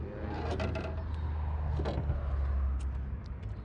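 Light clicks and scrapes as a freshly landed largemouth bass is handled in a small boat, over a steady low rumble.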